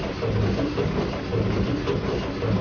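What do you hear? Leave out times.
Multihead weigher and vertical form-fill-seal bagging machine running in production, a steady mechanical clatter with a regular beat, growing louder in steps.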